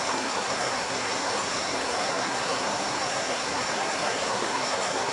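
Amtrak GE Genesis P40DC diesel-electric locomotive standing still with its engine running, a steady, loud, even roar.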